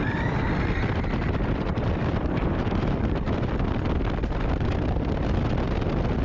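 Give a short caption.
RMC Topper Track wooden roller coaster train running at speed: the steady roar of its wheels on the track, with heavy wind rushing over the microphone.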